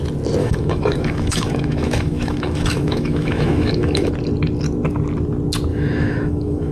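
Close-miked chewing and mouth sounds of a person eating a seafood boil of shrimp, mussels and sausage, with scattered small clicks from handling the food and mussel shells. Two sharper clicks stand out, about one and a half seconds in and about five and a half seconds in.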